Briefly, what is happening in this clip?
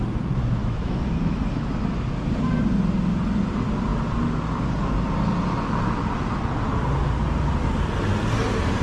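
City street traffic: cars driving past on the boulevard, a steady rumble of engines and tyres.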